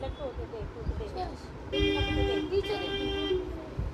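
A vehicle horn honking about two seconds in: a steady, loud blast with two notes sounding together, briefly broken and then held again for about a second and a half in all.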